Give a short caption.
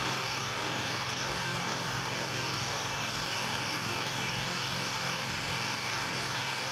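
Scag Cheetah zero-turn mower's engine running steadily as the mower drives along.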